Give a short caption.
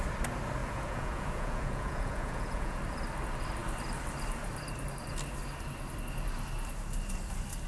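Car driving along with a steady low rumble of engine and road noise.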